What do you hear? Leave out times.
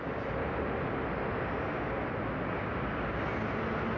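Diesel city buses driving past close by in busy street traffic: a steady, dense rumble of engines and tyres.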